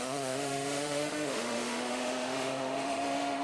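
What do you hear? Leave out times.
Rally car engine working hard, its revs climbing and falling again and again with gear changes and braking, in a few separate passes.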